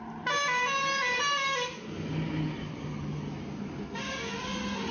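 An approaching truck's horn sounds a quick run of stepped, changing notes for just over a second, the loudest thing here. The truck's diesel engine rumble then grows louder as it comes nearer.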